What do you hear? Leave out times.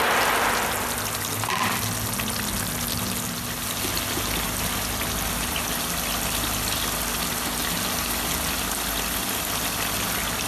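Metal spoon stirring a chicken curry simmering in coconut milk sauce in a metal pan.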